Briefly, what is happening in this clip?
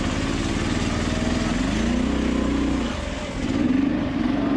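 Small off-road lawn tractor's engine running as it is driven, its pitch rising and falling again and again with the throttle, heard from the driver's seat.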